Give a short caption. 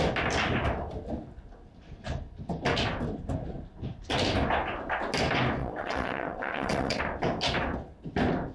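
Table football (foosball) game in play: sharp, irregular knocks and clacks of the ball.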